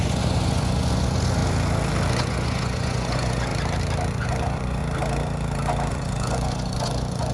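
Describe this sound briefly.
Engines of a utility vehicle and a tow-behind rough-cut mower running steadily at work, the mower's blades chopping through grass and weeds with a dense crackle and snapping of brush.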